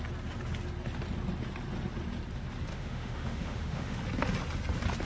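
Steady wind noise on the microphone, a low rumble with a few faint clicks near the end.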